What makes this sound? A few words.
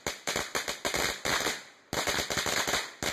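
firecrackers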